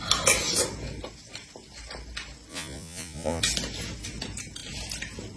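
Close-miked eating sounds: chewing and wet mouth sounds from a mouthful of strawberry, cream and sponge cake, with short irregular clicks. Near the end a metal fork digs into the cake.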